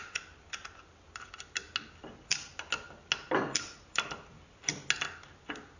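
Irregular small metal clicks and clinks from a hex key working bolts into an aluminium bar on a linear slide, with tool and parts tapping on a steel bench; a few louder knocks come about halfway through.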